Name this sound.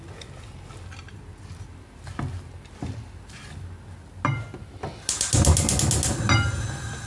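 stove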